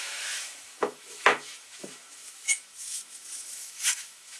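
Parts of an old two-speed hand drill being handled and taken apart: a brief rubbing rustle, then three sharp metal knocks in quick succession, followed by a few lighter clicks.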